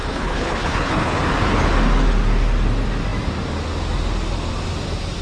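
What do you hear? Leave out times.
Wind rumbling on a bike-mounted microphone.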